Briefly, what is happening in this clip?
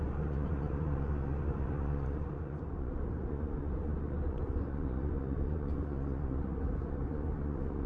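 Airbus A319 cabin noise in flight, heard from a window seat over the wing.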